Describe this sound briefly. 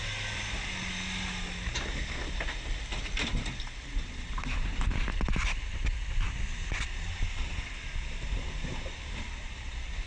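Rushing water of a rocky creek waterfall over a lifted Mazda pickup's engine, whose revs rise and fall as the truck crawls up the rocks.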